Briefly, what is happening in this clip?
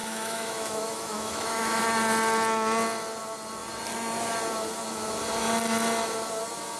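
Upright vacuum cleaner running on carpet, its motor hum drifting up and down in pitch as it is pushed and pulled.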